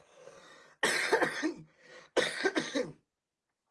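A man coughs twice into his fist, each cough lasting about a second, after a quieter breathy sound at the start.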